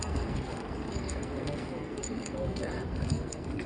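Walking outdoors with a phone in hand: a light metallic jingling repeats through the steps, with faint voices in the distance.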